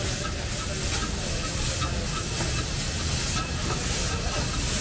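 Small narrow-gauge steam locomotive King Arthur moving slowly past with its train, steam hissing steadily from low around the cylinders, over a low rumble of the engine and train.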